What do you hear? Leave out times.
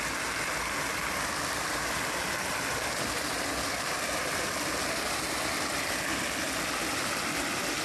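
Water jets of Marienbad's Singing Fountain spraying and splashing into the basin: a steady, even rush of water.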